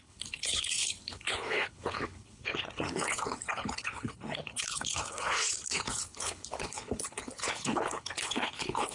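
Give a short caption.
Close-up eating of a sauce-glazed chicken drumstick: bites and chewing with many sharp crunches in quick succession.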